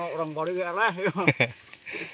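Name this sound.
voice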